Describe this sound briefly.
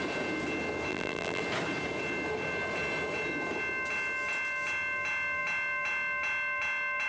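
Freight cars rolling over a level crossing, wheels clattering on the rails, while the crossing's warning bell rings steadily.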